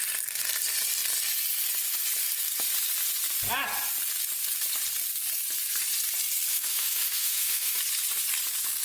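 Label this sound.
frying food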